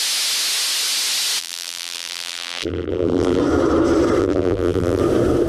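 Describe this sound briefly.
DHX-400 'Nimbus' hybrid rocket motor firing: a loud, steady jet hiss.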